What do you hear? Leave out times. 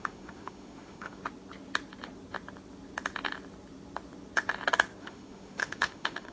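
Fingernails tapping on a small clear plastic slime container, making quick light clicks that come in short flurries with pauses between them.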